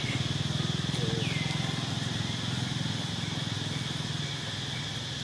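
A small engine running steadily at a low pitch, under a constant high-pitched buzz, with a few brief chirps, one a falling squeak about a second in.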